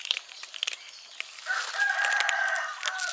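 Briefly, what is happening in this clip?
Kittens crunching dry kibble, a steady run of small crisp crunches.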